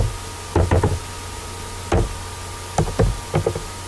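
Computer keyboard being typed on slowly, one key at a time: about ten separate, unevenly spaced keystrokes, the loudest a little after two seconds in.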